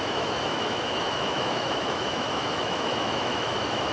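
Night insects trilling in one continuous high-pitched drone, over the steady rush of a distant river.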